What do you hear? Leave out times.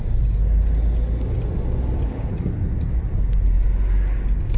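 Car cabin noise while driving.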